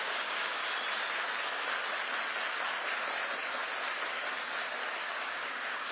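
Audience applause: many people clapping in a steady, even patter that eases slightly toward the end.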